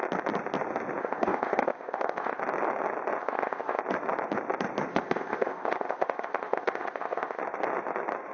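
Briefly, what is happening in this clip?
Fireworks grand finale: a dense, unbroken barrage of shell bursts and crackle, the reports so rapid they run into one another like machine-gun fire.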